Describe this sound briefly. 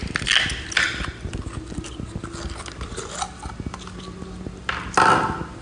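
Clear jelly slime being worked out of a plastic jar: scattered clicks and taps of the plastic jar and lid.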